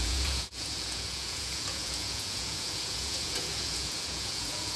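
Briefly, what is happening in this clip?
Hot oil sizzling steadily as spirals of moong dal dough deep-fry in a kadai.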